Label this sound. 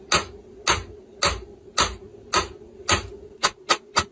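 metronome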